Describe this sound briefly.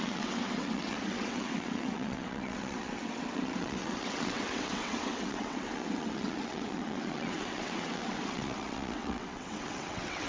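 Wind buffeting the microphone over the wash of waves.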